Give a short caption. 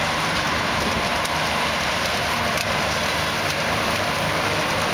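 New Holland FX450 self-propelled forage harvester chopping grass and blowing it into a forage wagon drawn alongside by a tractor. The engines and the harvester's chopping machinery make a steady, unbroken machine drone.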